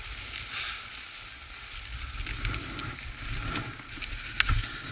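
Skis hissing and scraping over cut-up snow, swelling with each turn, over a steady rumble of wind buffeting the microphone. A sharp click comes about four and a half seconds in.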